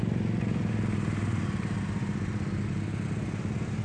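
Vehicle engines idling in stalled traffic close by, a steady low hum.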